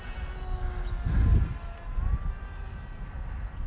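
Small electric motor and propeller of an RC flying wing heard overhead, a faint whine that climbs in pitch about halfway through as it is throttled up. A low rumble of wind on the microphone runs under it, swelling briefly about a second in.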